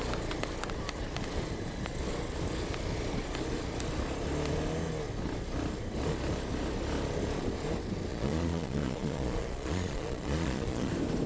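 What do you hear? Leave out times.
Motorcycle engine running steadily on the road, its note shifting up and down a little at times over a heavy low rumble.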